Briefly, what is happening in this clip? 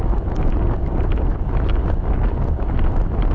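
Steady wind rush on a bicycle-mounted camera's microphone while riding at race speed, with tyre noise on wet tarmac and frequent small rattling clicks from the bike and mount.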